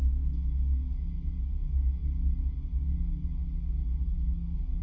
resonance inside a hollow steel gatepost in an isolated yark in telliskivi, tallinn
Tallinn, Estonia, 20 May 2010